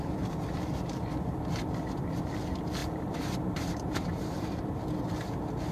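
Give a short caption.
Steady low hum of a parked car idling, heard inside the cabin.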